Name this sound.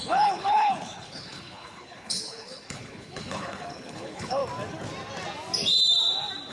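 basketball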